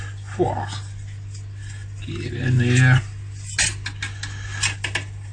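Plastic frame of a fish net breeder clicking and knocking as its netting is fitted over it: one sharp click about three and a half seconds in, then a few lighter clicks. A steady low hum runs underneath.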